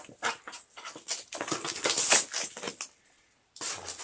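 A small product box being handled and opened by hand: rustling, scraping and tapping of packaging in quick irregular bursts, with a short pause about three seconds in.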